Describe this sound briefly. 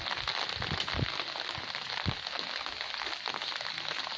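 Steady rain falling and pattering on hard surfaces, with scattered low thumps.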